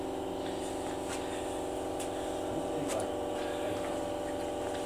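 Steady mechanical hum of a small electric motor running at an even pitch, with a few faint clicks.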